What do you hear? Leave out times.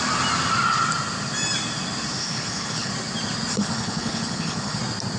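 Outdoor forest ambience.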